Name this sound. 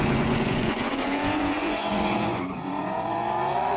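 race car engine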